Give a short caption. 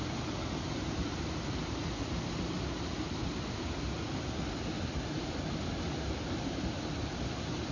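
Rushing water of a waterfall pouring over rock ledges, a loud, steady roar with no letup.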